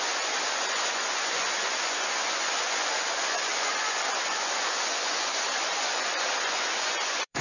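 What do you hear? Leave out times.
Muddy floodwater rushing in a torrent, a steady dense rush of water noise.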